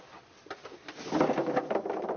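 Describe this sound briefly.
Hand pruning shears snipping the roots off cured garlic bulbs, a few sharp snips, between stretches of crackly rustling as the dry, papery outer skins are rubbed and peeled off.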